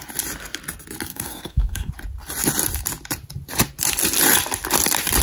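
Paper and plastic packaging rustling and crinkling in the hands as a pack of Pokémon tattoo sheets is sorted through, in irregular scrapes and small clicks that grow louder in the last two seconds.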